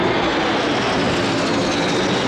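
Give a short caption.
A SIAI-Marchetti S.211 and an Aero Vodochody L-39 Albatros, two turbofan jet trainers in formation, passing overhead.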